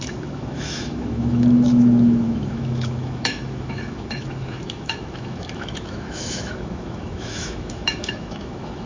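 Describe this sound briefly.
Close-mic chewing and slurping of instant noodles, with scattered small wet clicks of mouth and chopsticks.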